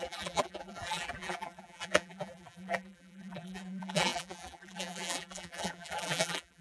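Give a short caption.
A small cardboard figure box being handled and opened, with scattered taps and clicks.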